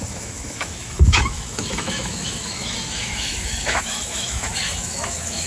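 Scattered short bird chirps over faint insect noise, with one sharp thump about a second in.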